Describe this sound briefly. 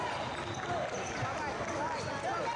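Youth basketball game sounds in a large gym: a basketball bouncing on the hardwood court amid continual overlapping shouting from players and spectators, with a few brief high-pitched squeaks or calls cutting through.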